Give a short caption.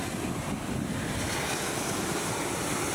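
Surf breaking and washing up a beach in a steady rush, with wind noise on the microphone.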